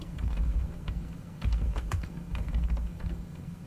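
Typing on a computer keyboard: irregular keystroke clicks in short runs, over a steady low hum.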